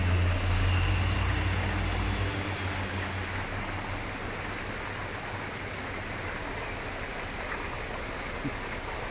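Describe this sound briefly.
Steady rushing of a stream.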